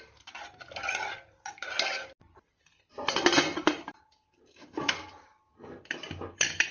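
Metal clanks and scrapes in an aluminium pressure cooker: a spoon stirring and scraping through khichdi, then the lid being closed and the whistle weight fitted on the vent. There are about seven separate bursts, the loudest a little past the middle.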